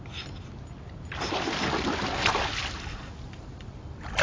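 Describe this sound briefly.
Water splashing and churning from a hooked largemouth bass fighting at the surface near the kayak, in two bouts.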